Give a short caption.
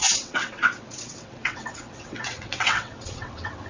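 Handling noise close to the microphone: an irregular run of light clicks, knocks and rustling.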